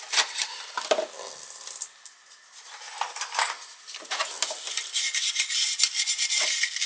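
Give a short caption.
Oily metal parts of a Beckett oil burner being scrubbed and scraped in a pan of carburetor cleaner, in quick irregular strokes with the parts clinking against each other, to clear off carbon.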